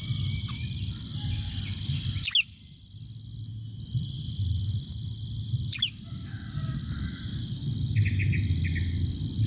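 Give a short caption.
A steady, high trilling insect chorus with a low rumble beneath it, and a few faint short bird chirps.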